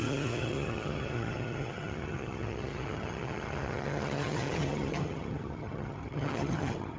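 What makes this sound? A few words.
train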